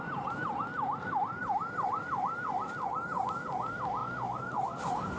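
Ambulance siren on a fast yelp, its pitch sweeping up and down about four times a second, over low road rumble.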